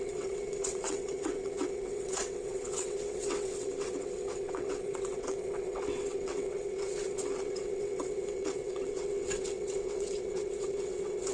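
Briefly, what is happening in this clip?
Close-miked eating of chhole bhature by hand: soft chewing with scattered sharp mouth clicks and light clinks of fingers against steel bowls.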